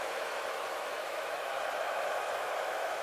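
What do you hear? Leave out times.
Steady crowd and ground ambience from a cricket match broadcast, an even hiss-like noise with no distinct voices.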